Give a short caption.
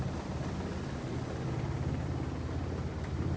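Helicopter running: a steady low drone of rotor and engine.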